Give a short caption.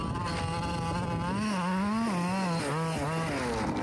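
Two-stroke gas engine of a Losi DBXL 1/5-scale RC buggy running under throttle, its pitch rising and falling as it drives over loose gravel.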